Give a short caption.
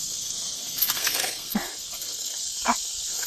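Insects droning steadily in the woods, with a few short metallic clinks from a hand-lever Texas fence fixer being worked on a barbed-wire strand.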